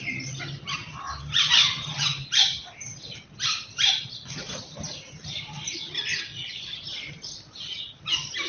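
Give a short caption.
Small birds chirping in many short, high calls that overlap without pause, from a flock feeding on the ground among crows; faint.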